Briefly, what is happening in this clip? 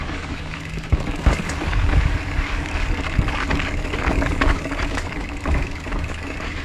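Mountain bike rolling over a dirt trail, heard from a back-mounted action camera: steady tyre rumble and wind noise with scattered rattles and knocks from the bike.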